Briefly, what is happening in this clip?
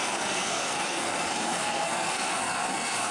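Boeing 737-700 CFM56 jet engines.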